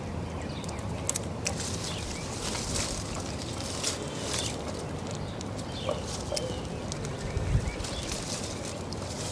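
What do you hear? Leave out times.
Honeysuckle foliage rustling and crackling in short, scattered snatches as a capuchin monkey pulls blossoms off the vine, with a few faint high chirps now and then.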